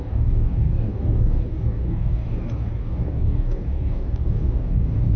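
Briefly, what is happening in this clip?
Steady low rumble of a car driving, engine and road noise heard from inside the cabin.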